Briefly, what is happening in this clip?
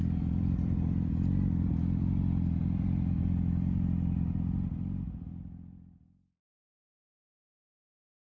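Yamaha YZF-R6 inline-four sportbike engine being started.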